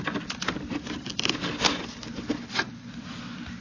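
Handling noise of fingers working a small sheet-metal bracket against the edge of a motorcycle helmet: scattered light clicks, taps and rubbing, with a few sharper ticks in the first two seconds.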